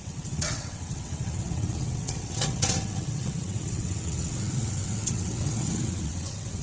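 Jalebi frying in a large steel pan of oil under a steady low rumble. A few sharp metal clinks come through, a cluster of them near the middle, as a steel lid is set on the batter pot and tongs are handled.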